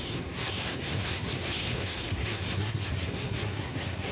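Paintbrush scrubbing a first coat of paint onto bare plywood boat planking, a scratchy swish on each back-and-forth stroke at about three strokes a second.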